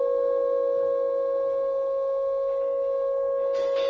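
Free-improvised jazz from a trombone, guitar, piano and drums quartet: a few long, steady held tones ringing almost unchanged, and a brighter new note comes in near the end.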